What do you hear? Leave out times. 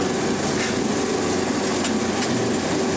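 Film projectors running: a steady mechanical clatter and hum.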